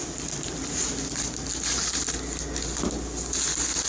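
Clear plastic sheet crinkling and crackling as it is handled and moved across the carpet with a metal food bowl on it. Louder bursts come right at the start and again from about three and a half seconds in, with a light knock just before.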